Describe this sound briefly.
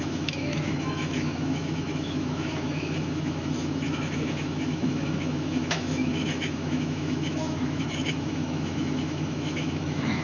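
Medium steel nib of a Fuliwen 2055 fountain pen writing cursive on lined notebook paper: faint, soft nib-on-paper scratching with a little feedback, from a nib that writes really smooth.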